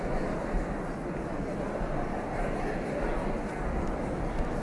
Teatro Biondo Palermo (romanlux)
Pubblico allintervallo (edirol R09HR)